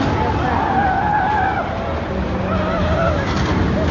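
Steel roller coaster train running on its track: a low rumble with a wavering, drawn-out squeal from the wheels.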